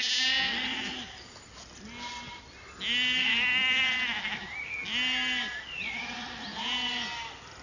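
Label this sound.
sheep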